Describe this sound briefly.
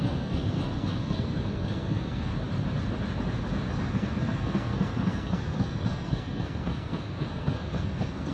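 Norfolk Southern freight train's cars rolling past on the rails, a steady, loud wheel-on-rail noise that stays low in pitch.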